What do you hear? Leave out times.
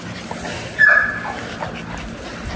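French bulldog puppies whimpering and yipping at play.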